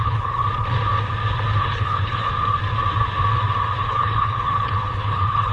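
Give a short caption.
Airflow rushing over the camera microphone during paraglider flight, a steady low rumble with a continuous whistle that slowly wavers in pitch.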